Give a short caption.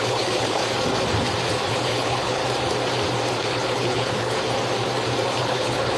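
Bacon, chorizo and onion sizzling steadily in a frying pan, with a few light knocks from handling food on a cutting board.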